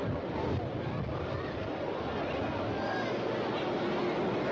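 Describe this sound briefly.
Busy street ambience: the chatter of a crowd over a steady rumble of traffic, with no one voice standing out.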